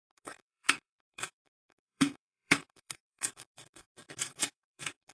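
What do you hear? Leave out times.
Kitchen knife cutting and scraping the thick skin off a cassava root: an irregular run of short crisp scrapes and ticks with brief pauses, a few strokes louder than the rest.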